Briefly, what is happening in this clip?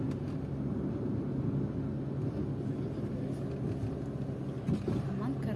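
Steady engine and road noise of a moving car, heard from inside the cabin as a continuous low drone.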